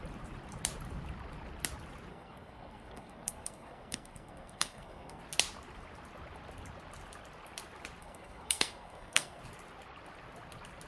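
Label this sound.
rain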